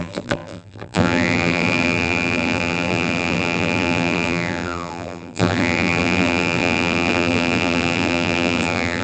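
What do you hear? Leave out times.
Food processor pulsing a coarse mixture of cooked chicken and chana dal.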